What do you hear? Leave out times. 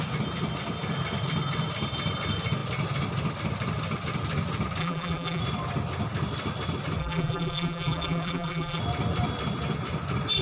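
Gas brazing torch burning steadily.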